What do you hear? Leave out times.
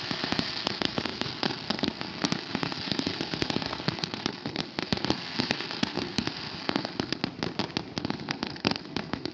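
Fireworks display.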